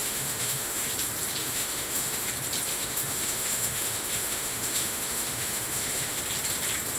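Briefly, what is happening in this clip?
Heavy rain falling steadily, a constant hiss with many separate drop hits on nearby surfaces.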